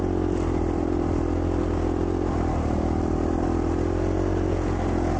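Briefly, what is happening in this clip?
KTM 450 XC-F four-stroke single-cylinder dirt bike engine running under light, constantly changing throttle on tight trail, heard from the rider's helmet.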